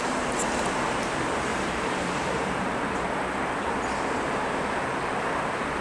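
Steady background rumble and hiss, with a single sharp click just after the start and a couple of faint ticks soon after.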